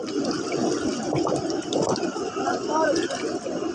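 Shallow river water sloshing and splashing as hands work among the stones at the water's edge, with two sharper, louder splashes about a second and two seconds in.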